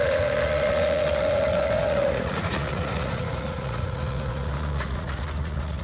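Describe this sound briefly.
Radio-controlled F4U Corsair model's motor and propeller whining at a steady pitch.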